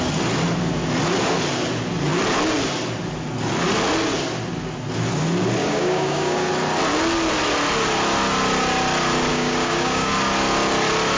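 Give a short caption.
Small-block Chevy 383 stroker V8 with a Holley carburetor running on an engine dyno. It gives several quick throttle blips.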